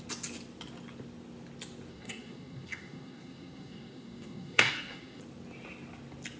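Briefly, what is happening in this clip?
Crab leg shells cracking and snapping as they are broken open by hand, with chewing in between: a string of sharp cracks.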